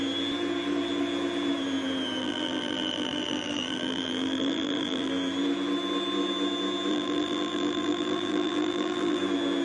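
Electric meat slicer's motor running with a steady whine as its spinning blade slices a beef roast. The pitch sags briefly about three seconds in as the blade bites through the meat and the motor takes the load.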